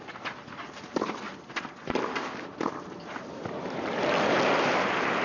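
Tennis rally on a clay court: racket strikes on the ball and players' shoes scuffing the clay, sharp knocks roughly a second apart. From about three and a half seconds in, crowd applause swells up as the point ends.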